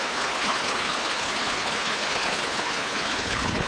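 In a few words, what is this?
waterfall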